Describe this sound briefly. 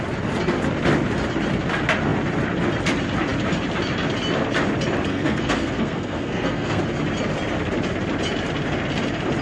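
Stone jaw crusher taking in and breaking large rocks: a dense, steady clatter and rumble of stone knocking and grinding against steel.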